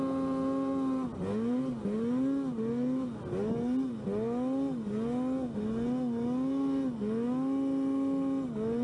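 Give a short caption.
Arctic Cat Alpha One mountain snowmobile's two-stroke engine running hard through deep powder.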